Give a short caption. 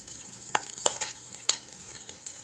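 Sliced onions sizzling in hot oil in a black wok, with a perforated metal ladle clicking and scraping against the pan as they are stirred.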